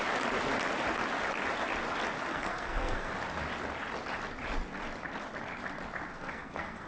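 Audience applauding, an even patter of many hands clapping that slowly dies down toward the end.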